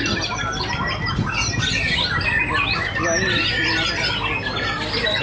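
White-rumped shamas singing: a dense, unbroken stream of quick whistles, trills and chirps.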